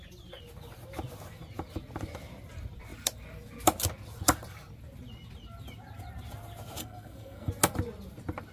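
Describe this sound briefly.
Chickens clucking with scattered irregular sharp knocks and clicks.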